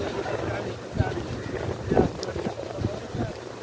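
Several men's voices talking indistinctly, with wind buffeting the microphone as a steady low rumble.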